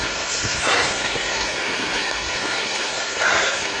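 Steady soft hiss of light drizzle in a rainforest, with two brief rushes of noise, one about a second in and one near the end.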